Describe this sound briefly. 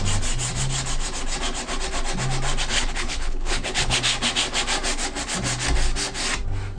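Sandpaper rubbed by hand back and forth over the edges of wooden frame inserts, in quick, even rasping strokes.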